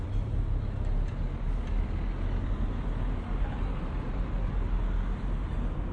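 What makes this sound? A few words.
traffic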